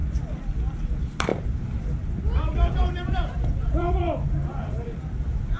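A single sharp crack of a bat hitting a pitched baseball, about one and a half seconds in, followed a second later by several voices shouting.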